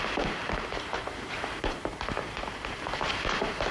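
Footsteps on a plank floor and sharp knocks as a wooden bench is taken hold of and lifted away, an irregular scatter of taps.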